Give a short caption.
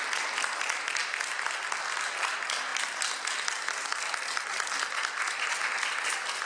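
Audience applauding steadily.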